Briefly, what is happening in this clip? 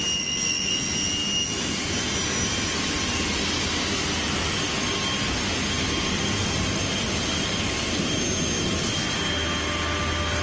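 HOMAG SAWTEQ B-300 panel dividing saw running: a loud, steady machine noise with a low hum that comes and goes.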